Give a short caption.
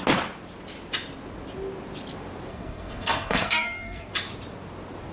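KWC Taurus PT24/7 spring-powered airsoft pistol being fired.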